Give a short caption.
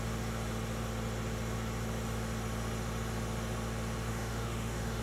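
Skid steer loader's engine running at a steady speed while it works the hydraulics of a boom mower attachment. A few short clicks sound now and then.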